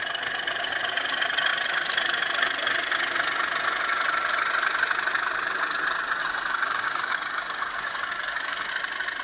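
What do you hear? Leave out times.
Class 37 diesel engine sound, a Legomanbiffo sound file played by DCC sound decoders through small EM1 speakers in model locomotives.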